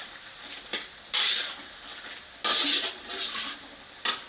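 A utensil scraping and knocking against a wok while stirring battered pork belly frying in oil: about five strokes, roughly a second apart, each followed by a brief hiss of frying.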